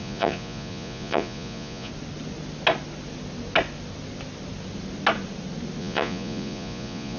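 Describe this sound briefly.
Axe blows chopping into an oak log to hollow out a dugout boat, each a sharp knock.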